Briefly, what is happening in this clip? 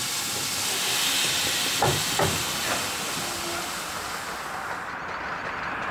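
Steam locomotive hissing steam.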